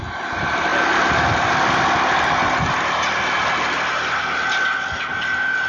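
Road roller's engine running steadily as the steel-drum roller moves along the track, with a steady high whine over the engine noise that grows stronger near the end.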